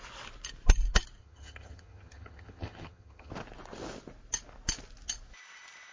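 A metal tent stake knocking and clinking against river pebbles as it is pushed into the gravel, with gravel crunching underfoot. Two sharp knocks come about a second in, then three lighter clicks later. Near the end it drops to a faint steady hiss.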